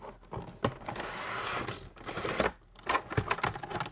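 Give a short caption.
Packaging of a small manual die-cutting machine being opened by hand: rustling and scraping with several sharp knocks and clicks.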